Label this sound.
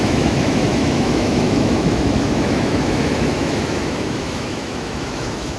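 ocean waves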